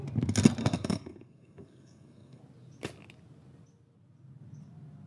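Handling noise of tools against a TV circuit board during component replacement: a second and a half of clattering and rustling with many small clicks, then a single sharp click about two and a half seconds in, over a faint low hum.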